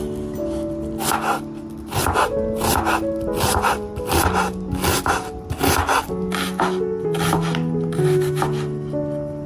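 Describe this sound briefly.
Chef's knife slicing a red onion on a bamboo cutting board.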